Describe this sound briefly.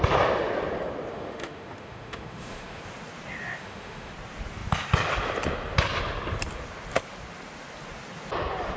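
Shotguns firing on a driven pheasant shoot.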